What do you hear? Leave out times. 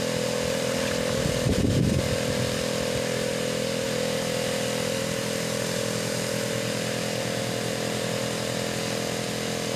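Small boat engine driving a water pump, running steadily at a constant speed.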